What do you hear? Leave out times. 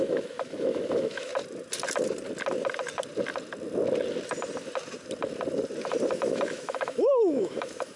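Mountain bike ridden fast down a dirt forest trail: tyres rumbling over the ground and the bike rattling and clicking over bumps.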